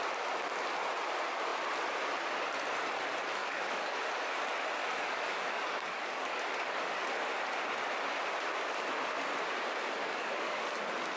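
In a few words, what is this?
water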